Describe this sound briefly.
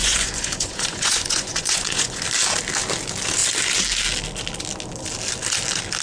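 Foil trading-card pack wrappers crinkling and tearing as packs are ripped open, with cards being handled.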